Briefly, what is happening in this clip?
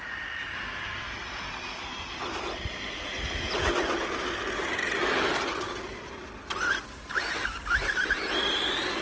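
FTX Viper brushless RC buggy on a 4S LiPo making high-speed passes.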